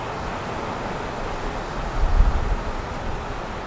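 Steady outdoor background hiss, with a brief low rumble about two seconds in.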